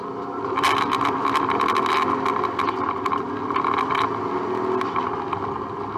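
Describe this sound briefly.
Subaru Impreza rally car's flat-four engine heard from inside the cabin at stage pace, revving up and down.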